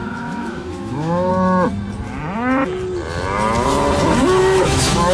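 Beef cattle bawling: several overlapping moos that come more often and grow louder toward the end. Calves and cows are calling to find each other after being separated on a cattle drive, not yet mothered up.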